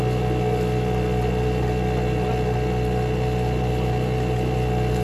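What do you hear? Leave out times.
Boat engine running at a steady speed, an even drone with no change in pitch.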